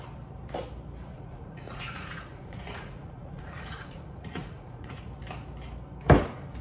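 A fork stirring and mashing egg-yolk and yogurt filling in a bowl: soft scrapes about once a second, then a sharp clink of the fork against the bowl near the end, with a smaller one just after.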